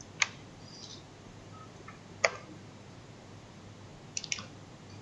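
A few short clicks of a computer mouse over near silence: two in the first half second, one about two and a half seconds in, and a quick pair near the end.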